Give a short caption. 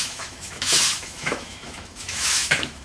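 Breathing close to the microphone.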